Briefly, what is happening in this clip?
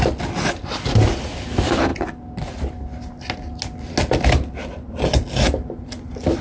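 Scissors cutting through packing tape on a cardboard box: irregular clicks and scrapes as the blade slices and catches along the taped seam.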